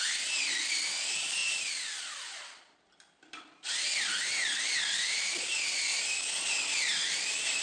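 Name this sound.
electric drill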